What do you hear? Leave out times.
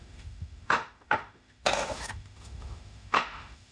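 Hammer driving nails into 2x lumber window frames.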